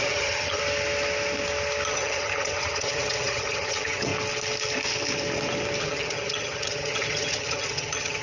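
Thin batter sizzling in a hot oiled non-stick pan, with scattered light clicks of a wire whisk against the pan and bowl over a steady low hum.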